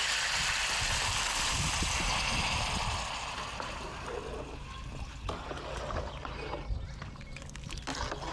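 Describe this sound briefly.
Water poured from a kettle into a hot pan of fried chicken over a wood fire, sizzling loudly.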